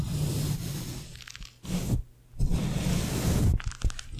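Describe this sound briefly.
Flat-top makeup brush bristles swept and scrubbed across a microphone's metal mesh grille, close to the capsule. It comes in a series of irregular scratchy sweeps with short pauses between them, each carrying a deep rumble.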